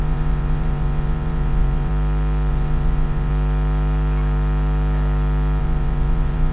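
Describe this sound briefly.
Loud, steady electrical mains hum: a low buzz with a long stack of even overtones that never changes.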